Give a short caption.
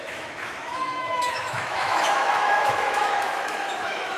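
Live game sound in a gym: a basketball dribbling on the hardwood court amid players' and spectators' voices.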